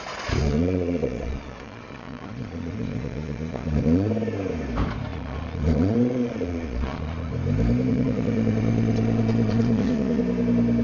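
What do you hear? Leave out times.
Nissan Skyline R34's engine revved hard, its pitch swinging up and down repeatedly.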